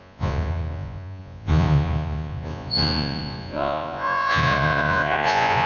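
A volleyball being struck and hitting the hardwood floor during play: about five sharp thuds that echo around a large gym, the loudest about one and a half seconds in. Players' voices shout out in the second half.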